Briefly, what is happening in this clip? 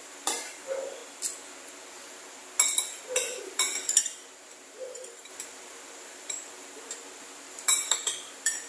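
A metal spoon clinking and scraping against a bowl as gelatin cubes in milk are scooped up, in irregular short taps.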